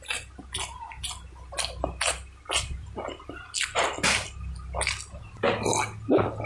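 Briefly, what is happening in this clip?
Close-up wet chewing and lip smacking of rice and pork curry eaten by hand, with fingers squishing and mixing rice on a steel plate, in many short irregular smacks.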